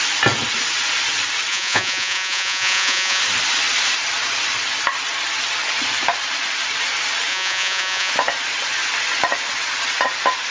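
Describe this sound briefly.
Cubed beef liver frying in hot oil in a non-stick pan over high heat.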